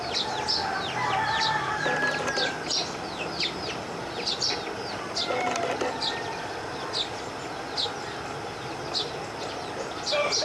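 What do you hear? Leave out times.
Birds calling.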